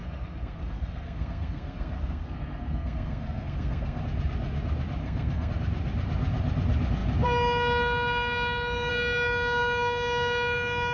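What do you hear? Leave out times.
Twin WDG-3A ALCO diesel freight locomotives approaching under load.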